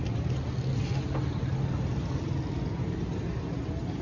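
Steady low rumble of street traffic, with a few faint clicks about a second in.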